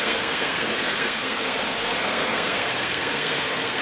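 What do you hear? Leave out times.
Steady loud hiss with a faint steady tone underneath.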